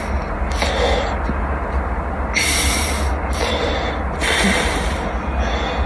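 A man breathing heavily through his mouth, out of breath from exertion: about five loud breaths a second or so apart, over a steady low rumble.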